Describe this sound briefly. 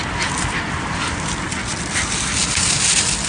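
Shiba Inu panting in short, quick breaths over a steady low background rumble.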